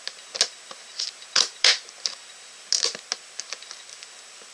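Irregular sharp clicks and taps of a clear plastic tarantula enclosure being handled by fingers, loudest as a close pair about one and a half seconds in, with another cluster about three seconds in.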